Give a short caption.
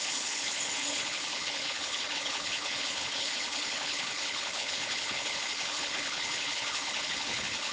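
Chainsaw mounted on a wheeled carriage running steadily at an even pitch as its bar cuts down through a large log.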